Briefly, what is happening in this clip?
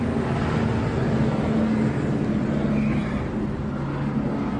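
Wire wool being rubbed over window glass and its metal frame, against a steady low mechanical drone.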